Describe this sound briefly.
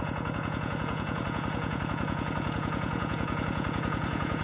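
Kubota RT120 walking tractor's single-cylinder diesel engine chugging steadily under load, with a rapid, even beat of firing pulses, as its cage wheels drag a levelling board through flooded rice-field mud.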